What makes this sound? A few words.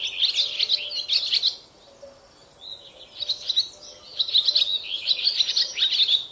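bird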